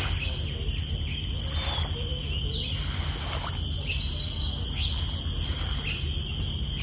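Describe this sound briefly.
Seaside ambience by a calm sea: a steady low rumble under soft, irregular washes of small wavelets on the sand, with steady high-pitched tones above. One louder swish comes late on.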